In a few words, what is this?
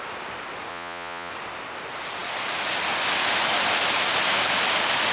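stream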